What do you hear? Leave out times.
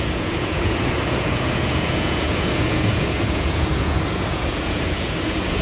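Road traffic dominated by double-decker diesel buses running past and idling. A steady engine hum with tyre noise hissing on the wet road.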